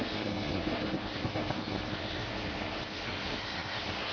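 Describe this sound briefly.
Heavy rain pouring down steadily as a sudden downpour arrives, a dense, loud hiss of rain on the street, lawns and parked cars.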